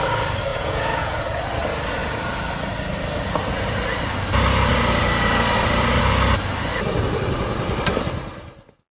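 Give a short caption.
Small motor scooter engine running as the scooter rides up and slows to a stop.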